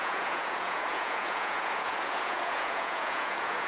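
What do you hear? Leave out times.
Large audience applauding steadily: many hands clapping at once in a dense, even patter.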